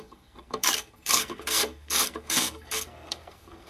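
Ratchet driver with a T25 Torx bit loosening a windscreen screw: a short rasping run of ratchet clicks on each back-swing, about two a second, growing fainter near the end.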